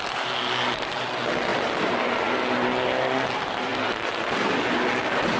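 Rally car engines revving on a stadium circuit, pitch rising and falling, over a steady rushing background noise.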